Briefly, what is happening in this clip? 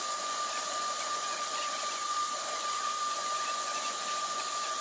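CNC router spindle engraving MDF.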